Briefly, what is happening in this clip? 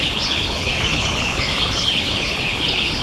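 Dawn chorus of many woodland birds singing at once, a dense, steady mix of high-pitched chirps and trills, with a few faint lower single notes now and then.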